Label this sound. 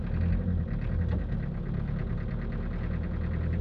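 truck engine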